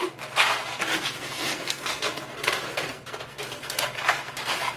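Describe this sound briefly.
Latex twisting balloons being rubbed and twisted by hand: squishy rubber squeaks and rubbing that come and go.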